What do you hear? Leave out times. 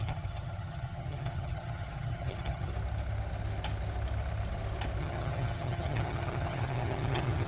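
Tractor engine and the Massey-Harris-Ferguson 701 baler's own engine running steadily.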